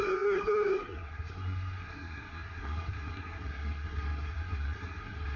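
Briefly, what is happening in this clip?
Steady engine and road noise heard inside a truck cab at motorway speed.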